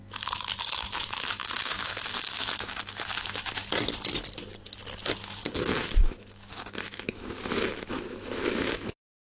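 Dense crinkling, crackling noise full of sharp clicks, with one loud knock about five and a half seconds in; it cuts off abruptly near the end.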